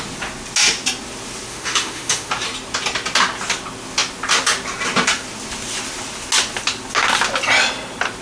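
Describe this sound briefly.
Scattered knocks, clicks and bumps of things being handled in a kitchen: cupboard or drawer doors and food packets being moved and set down on the counter.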